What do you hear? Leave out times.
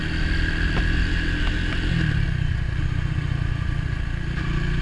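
Orcal Astor 125 motorcycle engine running under way.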